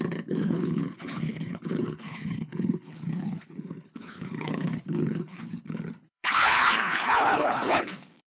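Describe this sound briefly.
Big-cat calls spliced together from several recordings.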